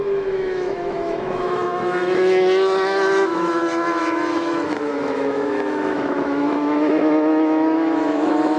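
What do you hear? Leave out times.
Racing superbike engines at high revs, the pitch gliding up and down as the bikes accelerate, change gear and pass.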